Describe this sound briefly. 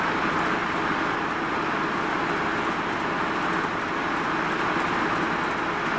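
Mitsubishi Fuso Rosa minibus on the move, heard from inside the cabin: steady diesel engine and road noise.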